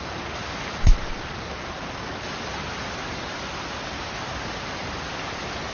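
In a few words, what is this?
punches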